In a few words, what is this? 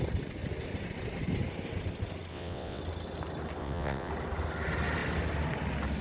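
vehicle engine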